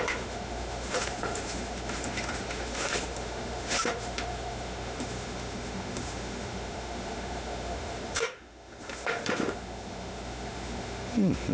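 Wire brushes clinking and knocking as they are picked through in a steel tool box and tried against the valve seats of a cast-iron cylinder head. The clicks come scattered, every second or so, over a steady background hum.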